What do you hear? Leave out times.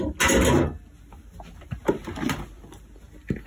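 Hand-turned pepper mill grinding black pepper.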